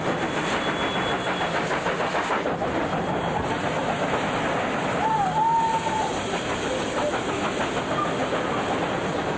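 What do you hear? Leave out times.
NSWGR D59 class steam locomotive 5917 running with its train, a loud steady rush of noise.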